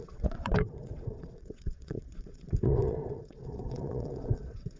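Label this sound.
water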